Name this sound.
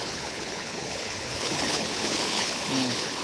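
water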